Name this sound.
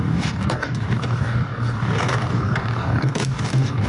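cooler lid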